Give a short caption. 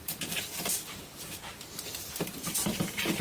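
Irregular light clicks and knocks of a home-built airgun's metal barrel and air-cylinder assembly being handled and seated into its wooden stock, in two clusters.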